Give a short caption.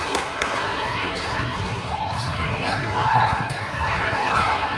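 Basketball bouncing on a hardwood gym floor during play, under a continuous mix of spectators' and players' voices calling out, echoing in a large gym.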